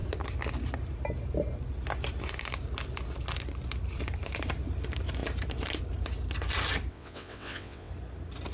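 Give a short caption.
Tea being made in a glass mug: scattered clinks, clicks and paper crinkling and tearing.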